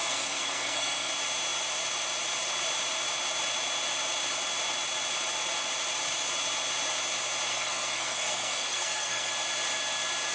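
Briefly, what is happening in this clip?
Electric blower fan running steadily, drawing smoke through a wood gasifier that has just been lit and pushing it out of the flare pipe.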